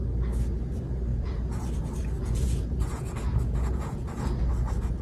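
A pen writing words on lined paper: a steady run of short strokes, with a faint low hum underneath.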